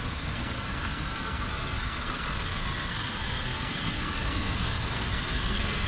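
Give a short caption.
City street noise dominated by a motor vehicle's engine running close by.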